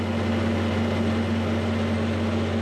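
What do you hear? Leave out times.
Cab interior sound of an AGCO Challenger MT865C track tractor, its Caterpillar C18 turbocharged six-cylinder diesel running at a steady working pitch while pulling a disc ripper through corn stalks. The engine note holds even.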